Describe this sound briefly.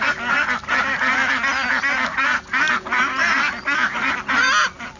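A flock of Indian Runner ducks quacking and chattering together, many overlapping calls without a break.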